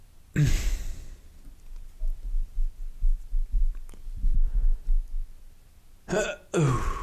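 Short breathy vocal sounds falling sharply in pitch: one about half a second in and two in quick succession near the end, with faint low rumbling between them.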